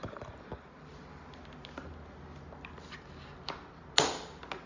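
Packaging of a rubber dog toy being handled and cut open: scattered small clicks and taps of card and plastic, then one short sharp rip about four seconds in.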